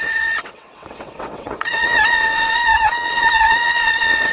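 Cordless jigsaw cutting a sheet of 18 mm OSB, its motor whining steadily. It stops just under half a second in, starts again about one and a half seconds in, and its pitch dips briefly a few times as the blade loads up in the board.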